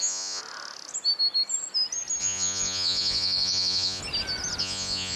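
Several songbirds singing at once: quick high chirps and whistles, with a fast rattling trill about two and a half seconds in. A faint low background noise comes in about one and a half seconds in.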